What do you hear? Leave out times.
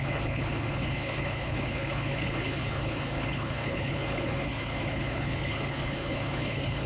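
A corded power drill boring into a wooden post.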